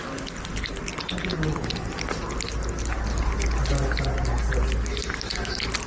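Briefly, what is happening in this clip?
Two cats chewing and lapping wet cat food from a plate close to the microphone: a steady run of small wet clicks and smacks.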